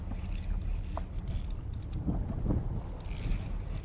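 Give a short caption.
Wind rumbling steadily on the microphone aboard a boat at sea, with scattered short knocks from handling of the rod and reel.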